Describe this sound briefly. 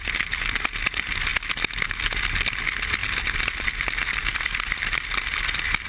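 Harley-Davidson Electra Glide Limited's V-twin engine running steadily at highway speed under constant wind noise on the microphone.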